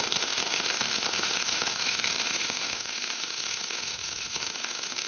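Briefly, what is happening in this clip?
MIG welding arc from a PTK Rilon MIG 200 GDM semi-automatic inverter welder burning 0.8 mm wire at its maximum setting, about 150 amps: a steady, dense crackling that starts abruptly and holds on without a break.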